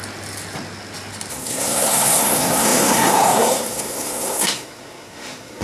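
Cardboard tear strip being pulled along the top of a cardboard box: a steady tearing rasp lasting a few seconds that grows louder, ending in a short click as the strip comes free.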